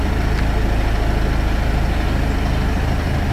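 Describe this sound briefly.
Car engine idling steadily, heard from inside the car's cabin.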